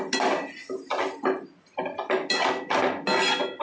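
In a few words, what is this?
spatula and pan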